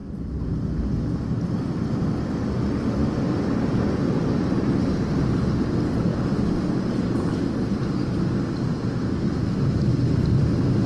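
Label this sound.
ambient noise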